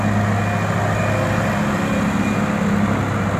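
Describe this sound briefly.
Hitachi EX200-1 hydraulic excavator working: its diesel engine runs steadily while the bucket digs and swings soil, with frequent clatters and knocks of earth and steel throughout.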